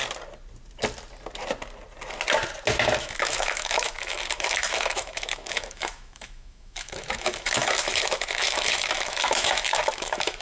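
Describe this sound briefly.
Clear plastic blister packaging and a plastic bag crinkling and clicking as an action figure is worked loose by hand. The sound comes in uneven spells.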